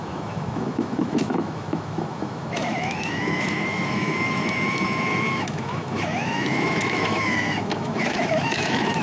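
Electric motor of a battery-powered Lightning McQueen ride-on toy car whining in three or four spurts of a few seconds each as it drives, each spurt rising in pitch as the motor spins up. A few clicks come about half a second in.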